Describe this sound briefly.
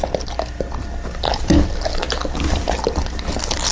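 Two German shepherds licking and chewing small bits of food off a tabletop, close up: irregular wet smacking and licking clicks.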